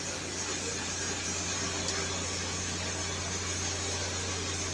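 Steady mechanical hum with a constant low drone and an even hiss.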